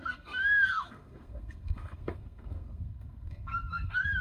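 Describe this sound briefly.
A young child's high-pitched squeals.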